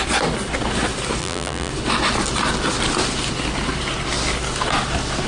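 A cardboard box being handled and opened: scattered light taps, scrapes and rustles of cardboard, with one sharper click about five seconds in.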